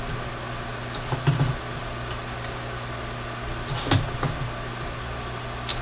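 Computer mouse clicking now and then: faint single clicks, spaced irregularly about a second apart, over a low steady hum.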